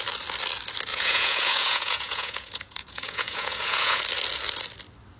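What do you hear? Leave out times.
Polished tumbled crystal stones clattering and clinking against each other as a hand stirs and scoops through a bowlful of them, in dense rapid clicks.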